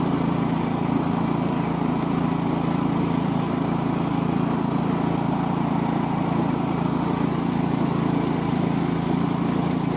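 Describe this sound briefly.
Small single-cylinder gas engine of a homemade motorized snow sled running steadily under load as the sled pushes through deep, unpacked snow.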